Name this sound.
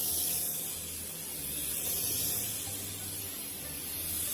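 vacuum cleaner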